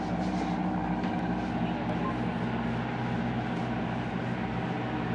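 Passenger riverboat's engine running with a steady, even drone, heard from inside the passenger cabin.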